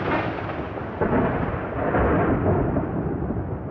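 A loud, steady rumbling noise with no pitch, cut in abruptly, its high end slowly fading away.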